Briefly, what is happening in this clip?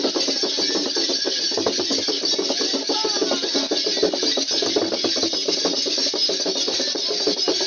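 Dense, continuous rattling and clattering of traditional dance rattles, loud and without let-up.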